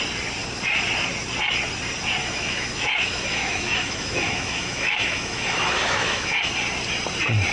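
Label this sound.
frog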